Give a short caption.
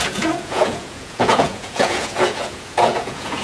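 Irregular knocks and clanks of a rusty sheet-metal crusher hopper being handled.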